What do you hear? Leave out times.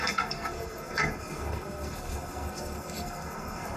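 Hand tap being turned through a bicycle crank's threaded pedal hole.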